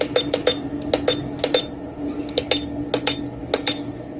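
Small push buttons on a FNIRSI DC600L power supply being pressed repeatedly: about seven sharp clicks, each a quick pair of press and release.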